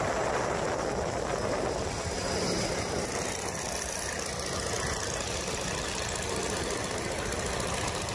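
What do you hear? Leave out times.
Boeing Stearman biplane's radial engine running steadily in cruise flight, heard from the open cockpit with heavy wind rush over the microphone.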